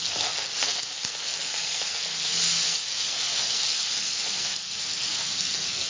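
Sliced vegetables sizzling as they are dropped into hot oil in a wok; the sizzle swells just after they go in, is loudest about two seconds in, then carries on steadily.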